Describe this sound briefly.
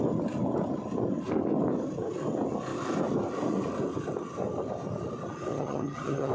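Steady traffic noise while driving close behind a truck.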